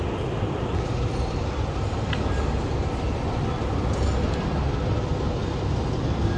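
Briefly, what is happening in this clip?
Steady rumble and hiss of running workshop machinery.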